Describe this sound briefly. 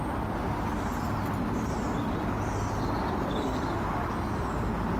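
Outdoor background.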